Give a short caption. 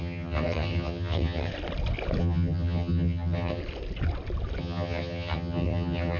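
Sea kayak being paddled: paddle strokes and water moving against the hull.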